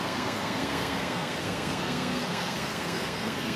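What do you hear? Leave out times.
Steady noise of road traffic, an even rushing hum with no single event standing out.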